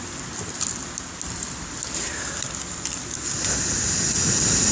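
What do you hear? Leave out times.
Campfire burning with colour-flame powder, crackling with scattered sharp pops.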